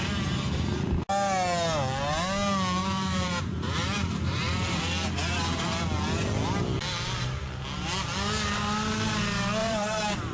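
Sport quad (ATV) engines revving up and down as the riders accelerate and ease off on a dirt trail, the pitch climbing and falling again several times. The sound cuts out for an instant about one and a half seconds in.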